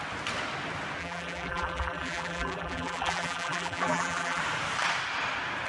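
Ice hockey play in a rink: steady arena noise with sharp clacks of sticks and puck about a half, three and a half, four and five seconds in, the last the loudest. The sound drops out for an instant about a third of half a second in.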